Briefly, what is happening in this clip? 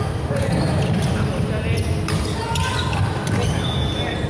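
Badminton play in a large hall: sharp racket hits on the shuttlecock and players' footsteps on the wooden court, with voices in the background and echo from the hall.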